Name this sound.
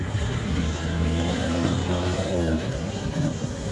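vehicle engine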